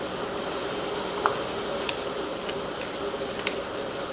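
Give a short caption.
A few soft clicks of a metal ladle and chopsticks against a stainless hot pot and bowls, over a steady low hiss and hum.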